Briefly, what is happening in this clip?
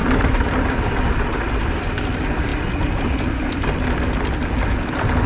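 Giant Reign E+ electric mountain bike rolling along a dirt fire road: a steady rumble of tyres on packed dirt, with constant small rattles and clicks from the bike and the loose ground.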